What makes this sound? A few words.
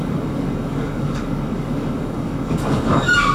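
tram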